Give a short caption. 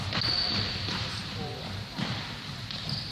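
A basketball bouncing repeatedly on a hardwood gym floor, with sneakers squeaking and players and spectators shouting. The whole is echoing in a large hall.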